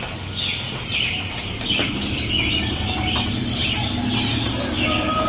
Barrio Portal Amazónico, Puerto Guzmán, Putumayo, Colombia - Amanecer en el Portal Amazónico
21 July, ~06:00